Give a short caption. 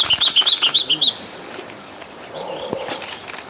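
Male firethroat singing.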